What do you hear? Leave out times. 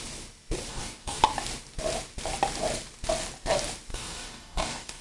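Wooden spoon scraping and knocking inside a tin can as thick condensed cream of mushroom soup is worked out into a frying pan.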